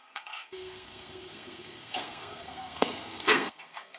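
Metal spatula scraping and stirring chicken and vegetables stir-frying in an aluminium kadai, with light sizzling. Through the middle comes a steadier sizzle with a few louder scrapes, and near the end quick stirring strokes return.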